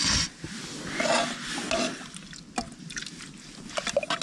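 A serving spoon scooping rice from a cooking pot: a few short scrapes against the pot, with sharp clinks of the spoon on the metal, several in quick succession near the end.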